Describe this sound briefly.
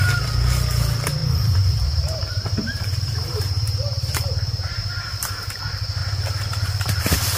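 Chickens calling faintly, drawn-out wavering calls, over a steady high-pitched whine and a low rumble.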